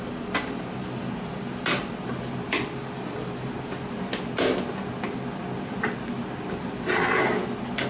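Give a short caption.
3D-printed plastic parts being handled and pressed into a plastic birdhouse body.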